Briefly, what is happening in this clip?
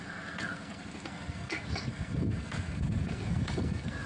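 Outdoor wind buffeting the microphone in uneven gusts, with a dozen or so sharp clicks scattered through.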